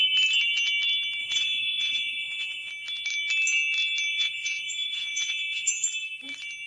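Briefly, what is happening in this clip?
Wind chimes ringing softly.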